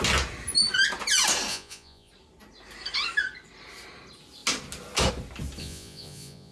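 An interior wooden door being moved and handled: a loud rustle with brief squeaks in the first two seconds, then two sharp knocks about five seconds in, the second the loudest.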